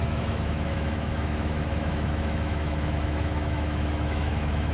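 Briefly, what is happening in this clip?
Light airplane's engine and propeller droning steadily, heard inside the cabin.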